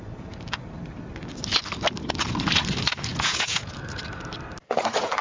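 Car tyre rolling over a row of plastic crayon-shaped toys on asphalt, crushing them with a run of sharp cracks and crackles from about one and a half to three and a half seconds in, over the low rumble of the tyre. A short crunch follows just after a cut, near the end.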